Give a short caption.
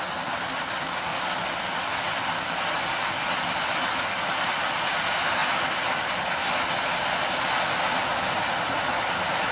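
Lesli Drachenfeuer Gold firework fountain burning with a steady, rushing hiss as it throws out its gold spark spray, slowly growing louder.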